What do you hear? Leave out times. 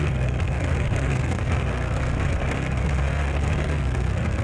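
Honda XR650R's single-cylinder four-stroke engine running under way, its pitch stepping up and down as the throttle changes.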